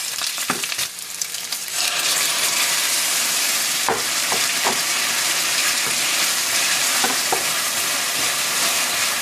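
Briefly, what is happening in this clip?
Rice cakes and sausages frying in a pan, a steady sizzle with a wooden spatula clicking and scraping as they are stirred.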